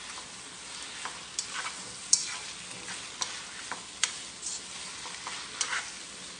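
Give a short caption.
Food sizzling in a hot wok during stir-frying.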